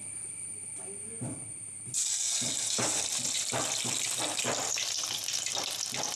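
A chicken drumstick in a spiced cornflour coating goes into hot oil in an aluminium pan, and loud deep-fry sizzling with crackling starts suddenly about two seconds in and keeps going.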